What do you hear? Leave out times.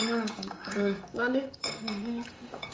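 Spoons clinking against ceramic bowls and a clay pot during a meal: many short, sharp, ringing clinks scattered irregularly throughout, with a little quiet talk in places.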